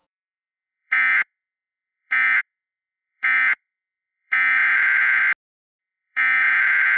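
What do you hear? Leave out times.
Emergency Alert System data tones.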